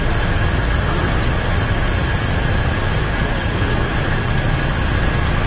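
Steady background room noise, an even hiss and low hum with a faint high steady tone; the swirling of the flask and the drops from the burette cannot be heard.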